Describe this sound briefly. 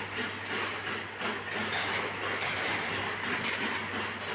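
Running induction forging machine and surrounding workshop machinery: a steady low electrical hum under loud, continual rattling and clattering.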